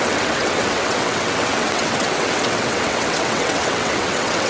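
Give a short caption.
Steady monsoon rain falling on crops and trees: an even hiss, with now and then a single nearer drop ticking.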